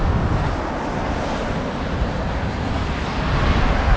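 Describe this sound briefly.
Gusty wind on the microphone, buffeting in the low end, over a steady wash of rain and passing traffic on wet roads.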